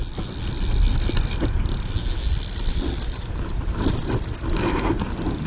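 Fly reel's click-pawl drag ratcheting in fast, continuous clicks while a hooked fish is played on the rod, over rumbling handling noise from the rod-mounted camera.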